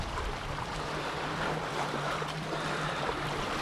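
Wind buffeting the microphone with a low rumble, over water lapping, and a steady low hum underneath.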